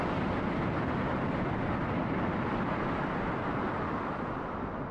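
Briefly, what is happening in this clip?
Ocean surf: a steady rushing wash of waves breaking on a beach.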